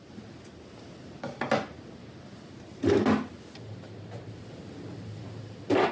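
Wooden knocks and bumps as a pine table is handled and shifted, with three louder knocks about one and a half, three and five and a half seconds in.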